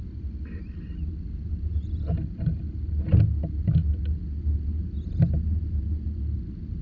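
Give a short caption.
A steady low rumble with a handful of short knocks and taps scattered through it.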